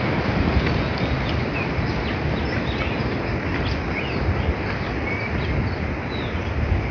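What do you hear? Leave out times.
Small birds chirping in the bush: many short, quick calls that slide up or down in pitch, over a steady outdoor hiss, with a couple of brief soft knocks.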